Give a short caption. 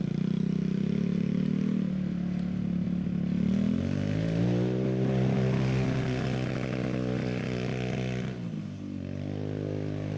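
Yerfdog Spiderbox buggy's transplanted Honda TRX200SX single-cylinder four-stroke engine, revving up and falling back again and again as the buggy is driven in tight turns on loose dirt.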